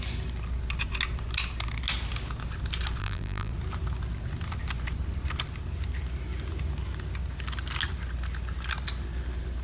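Small clicks and taps of a screwdriver, mounting screws and a bracket against a Samsung 2.5-inch SSD as the side-mount screws are driven in, with two sharper clicks about one and a half to two seconds in and another near eight seconds. A low steady hum runs underneath.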